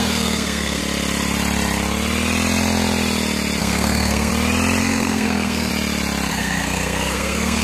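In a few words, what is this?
brush cutter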